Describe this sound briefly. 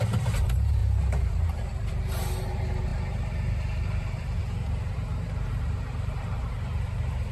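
Arctic Cat Prowler UTV engine started with the key: a couple of clicks.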